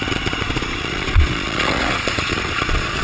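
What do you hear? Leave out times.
Trials motorcycle engine revving up and down as it rides, heard close to the camera with wind noise.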